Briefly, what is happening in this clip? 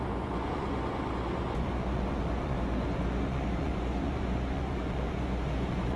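Large truck driving steadily through floodwater, its engine running under a constant, unbroken noise with a deep rumble beneath.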